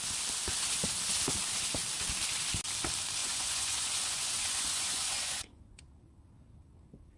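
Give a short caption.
Oil sizzling in a frying pan as sliced onion, peppers and ham are stir-fried, with light ticks of the spatula against the pan. It cuts off suddenly to near quiet with a single sharp click.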